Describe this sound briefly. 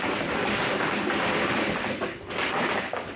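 Rustling and scuffing of a Hoover commercial upright's cloth outer bag and paper dust bag being handled and pulled up onto the handle, with scattered small clicks.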